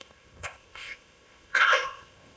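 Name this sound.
baby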